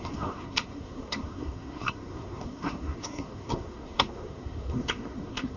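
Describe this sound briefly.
Close-miked sounds of eating rice and fish curry by hand.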